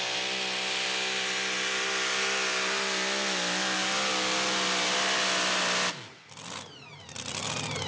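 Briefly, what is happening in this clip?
Supercharged engine of a super modified two-wheel-drive pulling truck at full throttle, its pitch climbing steadily as it pulls the sled.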